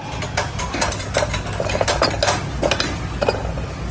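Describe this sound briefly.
Light metallic clicks and clinks of a motorcycle's drum-brake panel and cam lever being handled and seated on the wheel hub.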